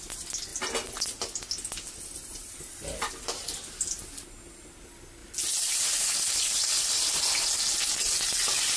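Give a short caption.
Food frying in hot oil in a metal kadai: a light sizzle with spoon clicks and taps against the pan.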